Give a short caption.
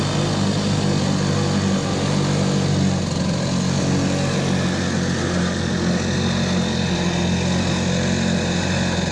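Sears 4 hp two-stroke outboard motor running steadily in a barrel of water, its propeller churning the water.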